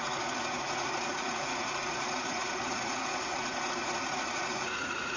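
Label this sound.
drilling machine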